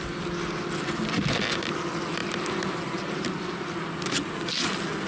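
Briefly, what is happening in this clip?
Honey bees buzzing in a steady hum at a wooden bait trap.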